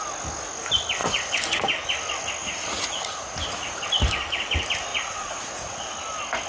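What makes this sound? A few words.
forest ambience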